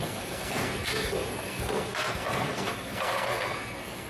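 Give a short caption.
Peach sorting and grading conveyor running with a steady hum and a busy, irregular clatter of knocks and clacks from its fruit cups and from boxes and peaches being handled.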